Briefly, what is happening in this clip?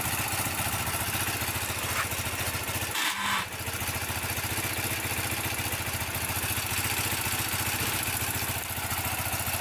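1978 BMW R100S's air-cooled 980 cc flat-twin boxer engine idling steadily.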